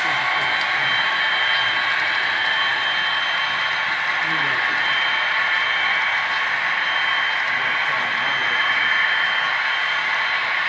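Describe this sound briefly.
Steady rolling noise of a long train of HO-scale hopper cars running on model railway track, with faint voices talking underneath.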